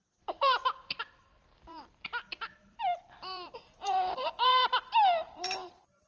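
Small shaggy dog whining and yelping in a run of short, high-pitched cries, many falling in pitch, begging for the cake.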